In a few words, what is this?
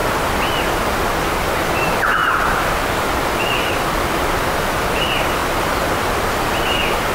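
birds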